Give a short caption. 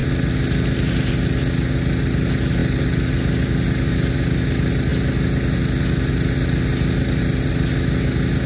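Irrigation pumps running steadily with a constant pitched hum, under the hiss of water jetting from a Nelson P150 big gun sprinkler.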